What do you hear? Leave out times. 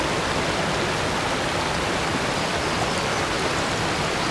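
Small mountain creek rushing over rocks and little cascades: a steady, even rush of water.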